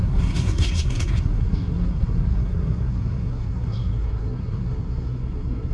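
Low steady rumble of nearby road traffic, with a thin steady high insect drone over it. A quick run of clicks about half a second in, and a short high falling chirp three times.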